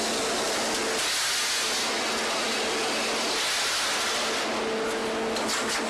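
Loud, steady machinery noise from a wire rod mill's coil baling machine: a dense hiss over a steady hum, with a few sharp clicks near the end.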